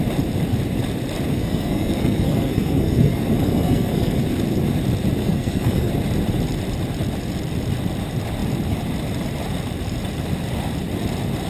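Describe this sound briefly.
Steady rush of wind buffeting a helmet-mounted camera's microphone while a sit-down ski cart runs down a snow slope, with the rumble of its skis sliding over the snow.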